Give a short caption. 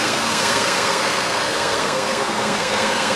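Light rain falling outdoors: a steady, even hiss that grows slightly louder.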